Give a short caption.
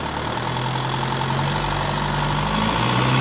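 Toyota 15B four-cylinder diesel engine in a rock-crawler buggy pulling at low revs over a log obstacle.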